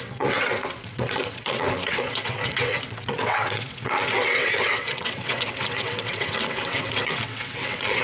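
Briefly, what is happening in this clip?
A spoon scraping and knocking against a metal kadhai in quick, irregular strokes as it stirs a bubbling mixture of melted sugar-candy toys, coconut and ground nuts cooking down into barfi batter.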